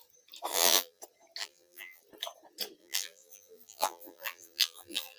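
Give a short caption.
A person chewing and smacking wet mouthfuls of chicken curry and fried rice, with many quick, irregular smacks and clicks.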